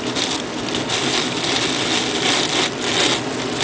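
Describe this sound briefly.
Model train running along the layout's track: a steady whirring rattle of motor and wheels.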